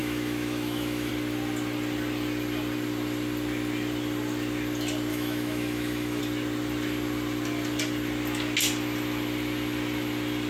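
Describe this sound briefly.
Steady electrical hum from a running home aquarium's equipment, with air bubbles streaming from an air line.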